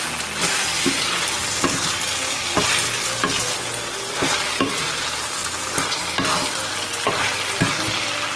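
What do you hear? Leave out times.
Stir-fried pad thai noodles sizzling in a hot wok while a spatula tosses them, with irregular clacks and scrapes of the utensil against the pan.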